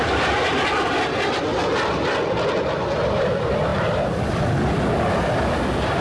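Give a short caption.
An airplane passing overhead: a loud, steady engine roar whose pitch slides downward as it goes by.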